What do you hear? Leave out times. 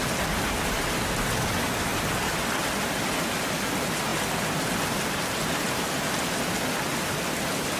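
Steady rainfall, an even hiss of rain that holds level throughout.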